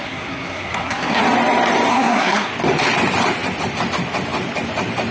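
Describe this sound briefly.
HP Ink Tank 319 inkjet printer printing a page: its feed and carriage mechanism runs in whirring bursts with clicks between them, ending in a run of evenly spaced ticks as the page is fed out.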